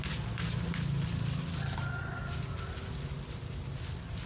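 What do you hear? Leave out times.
Disposable plastic gloves crinkling and rustling as hands squeeze and work thick dye paste through a goat-hair weft, with a few sharp clicks. A low steady hum runs underneath.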